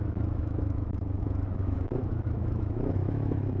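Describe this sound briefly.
Kawasaki ER-5 parallel-twin motorcycle engine heard from the rider's seat.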